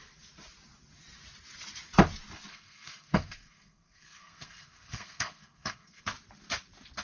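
Two heavy wooden knocks about a second apart as short logs are set down or knocked together, followed by a quicker run of lighter wooden knocks and scuffs as the logs are handled.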